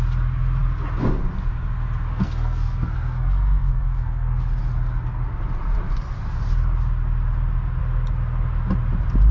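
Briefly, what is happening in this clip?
Ford Bronco Raptor's 3.0-litre twin-turbo V6 running at a low, steady idle-like pace, heard from the driver's seat, with a few knocks early on.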